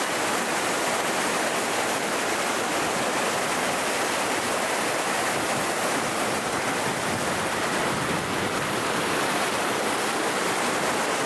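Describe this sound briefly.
Mountain stream rushing over rocks and small cascades: a loud, steady rush of water.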